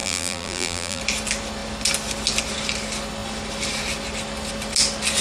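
Origami paper rustling and crinkling in the hands as a torn flap is tucked inside the paper glider, in a few short crisp rustles, the loudest about four and a half seconds in.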